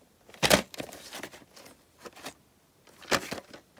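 Handling noise from a VHS tape in a cardboard slipcover being turned over in the hand: brief rustles and taps, with two louder knocks, one just under a second in and one near the end.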